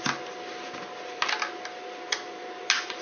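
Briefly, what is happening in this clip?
Irregular small plastic clicks and taps, about a dozen at uneven spacing, as the snap-on plastic faceplate and canopy of a DJI FPV drone are pressed back onto its body and their tabs click into place. A faint steady tone runs underneath.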